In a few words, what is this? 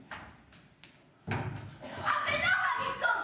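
voices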